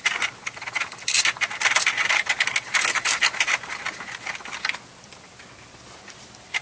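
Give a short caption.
Small clicks, taps and scraping of a hex key and hard plastic parts as a 3D-printed camera bracket is screwed onto a plastic grille frame, coming in scattered bursts.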